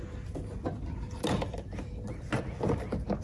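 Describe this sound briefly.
Plastic windshield cowl panel of a 2013 Cadillac CTS being fitted back into place by hand: a scattered series of light clicks and knocks as the trim is handled and pressed down.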